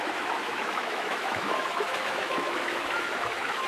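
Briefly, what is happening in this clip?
Stream water running and splashing down rock cascades, close by and steady.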